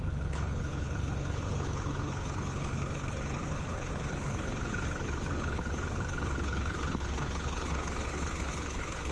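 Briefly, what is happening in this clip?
Small truck's engine running steadily, with road and wind noise, heard from its open cargo bed.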